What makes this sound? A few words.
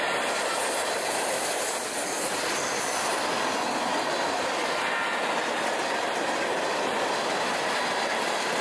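freight train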